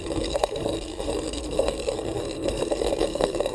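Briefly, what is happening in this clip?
Road bicycle rolling on asphalt, a steady rumble and rattle carried through the handlebar-mounted camera.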